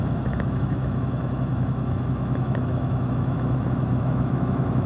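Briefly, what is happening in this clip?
Engine of a boom truck crane running steadily, growing gradually louder.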